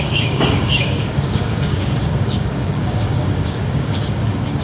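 A small bird chirping in a quick series, about five chirps a second, that stops about a second in, with a faint steady outdoor background after it.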